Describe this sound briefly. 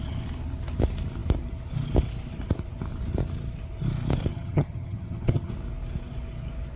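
A domestic cat purring close up, a steady low purr, with scattered sharp clicks.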